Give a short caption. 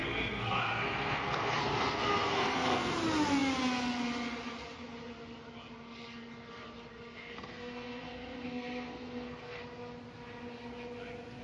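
An IndyCar's 2.2-litre twin-turbo Honda V6 at full qualifying speed approaching and passing.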